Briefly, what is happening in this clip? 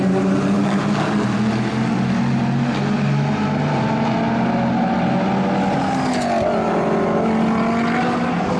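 Several race car engines passing in a pack, among them the Chrysler Viper GTS-R's V10, their notes dropping as they downshift and climbing again under acceleration.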